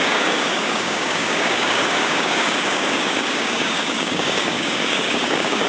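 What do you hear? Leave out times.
Heavy rain pouring onto a wet city street, a steady even hiss.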